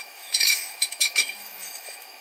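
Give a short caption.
Kitchen utensils and dishes clinking and knocking: a quiet start.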